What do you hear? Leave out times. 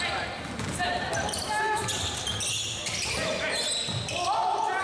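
Indoor basketball game: the ball bouncing on the hardwood court and players' voices calling out, echoing in a large gym.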